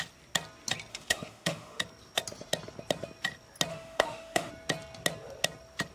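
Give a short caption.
Puffed lotus seeds (makhana) frying in ghee in a kadhai, stirred with a metal spoon, a steady sizzle.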